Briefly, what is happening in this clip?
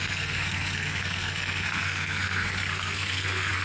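An engine runs steadily in the background, a low even hum, under a hiss of water and sand slurry running over the mud from the discharge pipe.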